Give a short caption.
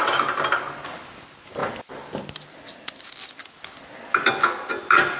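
Small grade 8 bolts and washers being handled and fitted by hand onto a steel hitch mount: faint scattered clicks, clinks and rubbing.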